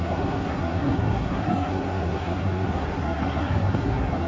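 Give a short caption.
Komatsu PC120 hydraulic excavator working, its diesel engine running steadily under load as it digs and heaps soil.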